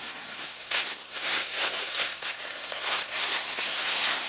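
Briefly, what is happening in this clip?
Plastic bag crinkling and rustling as it is handled and unwrapped.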